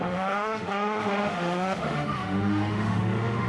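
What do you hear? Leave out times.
Two Nissan Silvia drift cars sliding in tandem: their engines rev up and down as the throttle is worked through the drift, over the hiss of tyres skidding on a wet surface.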